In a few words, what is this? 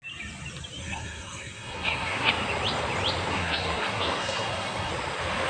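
river ambience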